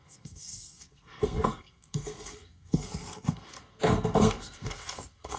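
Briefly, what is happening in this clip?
Sheet of craft paper being folded by hand and its creases pressed flat, partly with a pair of scissors: a string of irregular rustles, rubs and scrapes.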